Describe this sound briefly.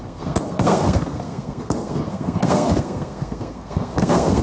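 Tai Pan Rio Grande 80-shot 1.3G firework cake firing shot after shot.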